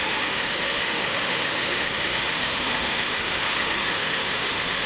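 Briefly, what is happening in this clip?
Band sawmill cutting lengthwise through a large teak log: the saw runs with a steady, even noise as the blade works through the wood.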